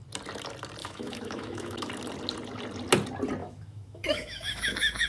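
Water running from a water dispenser's tap for about three seconds, with a sharp click just before the flow stops. Then a fast run of small, evenly repeated sounds begins near the end.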